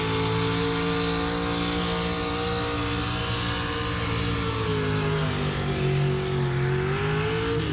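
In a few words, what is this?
truck engine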